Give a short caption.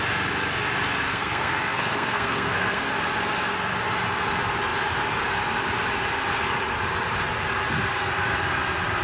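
Small tracked farm carrier's engine running as it drives past, with a steady whine over the engine noise.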